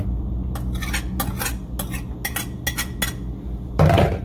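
A quick run of about ten light clinks of a utensil against dishware as chopped red onion is knocked out of a bowl into a cooking pot, followed near the end by one louder, brief clatter.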